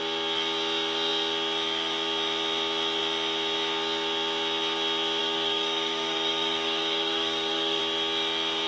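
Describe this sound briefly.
A machine's steady hum with a high whine, unchanging throughout.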